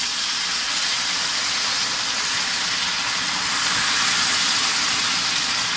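Melted caramelised sugar sizzling and hissing steadily as water is poured into the hot pan, the caramel boiling up hard around a wooden spoon.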